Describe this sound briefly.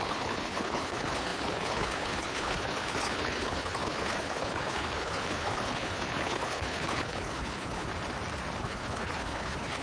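Steady rain falling on the fabric of an inflatable tent, heard from inside.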